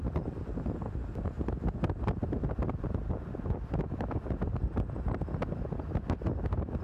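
Strong wind buffeting the microphone: a heavy, low rumbling rush broken by constant crackling gusts.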